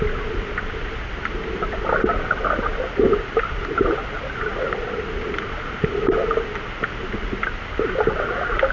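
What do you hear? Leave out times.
Muffled underwater sound from a camera held under the sea: a steady dull hum with scattered short clicks and knocks.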